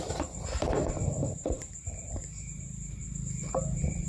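Several sharp clicks and knocks in the first two seconds as the oil filter is worked into its plastic housing in the engine bay. Then night insects chirping: a steady high buzz with a short chirp about twice a second, over a low hum.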